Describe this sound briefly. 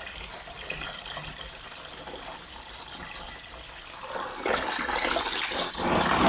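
Dirty wash water draining from a Mika 6 kg semi-automatic top-load washing machine's drain hose into a plastic basin.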